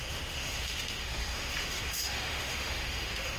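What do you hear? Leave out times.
Several light clicks and knocks of a tower CPU cooler and its fan being handled and lifted out of a PC case, over a steady low rumble.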